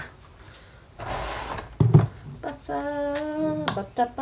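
Kitchen handling sounds: a rustle, a knock about two seconds in, and a sharp click near the end. In between, a woman's voice holds a couple of sung notes.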